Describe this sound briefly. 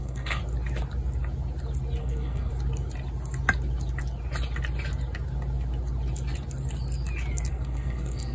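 Feral tabby cat eating wet food from a plate: faint, irregular chewing and clicking over a steady low hum.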